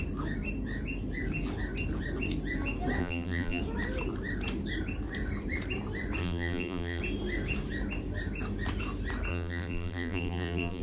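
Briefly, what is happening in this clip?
Eating by hand: fingers working rice and curry on the plate, with chewing and mouth sounds.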